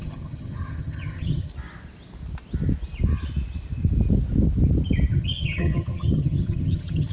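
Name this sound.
birds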